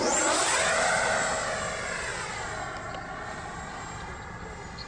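Electric ducted fan of a Freewing F-86 Sabre 80mm RC jet flying past: a loud whine that drops in pitch as the jet goes by, then fades as it flies away.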